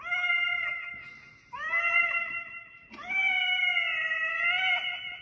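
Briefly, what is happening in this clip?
Calico cat meowing into a toy karaoke microphone, the calls carried through the microphone's speaker.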